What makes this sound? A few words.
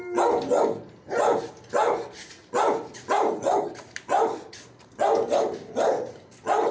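dog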